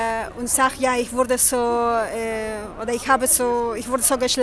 “Violence against women” locally and in other countries, this was the alarm raising topic of the evening. A fire alarm went off and cut the already pandemic-style brief event further but, luckily, the mic was at hand for a spontaneous live interview with the last presenter in front of the building, while the fire brigade marched in…